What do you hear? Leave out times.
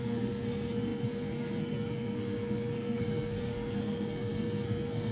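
Air fryer's touch control panel giving a few short, high beeps as its settings are entered.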